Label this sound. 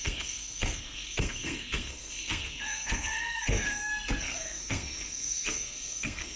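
pestle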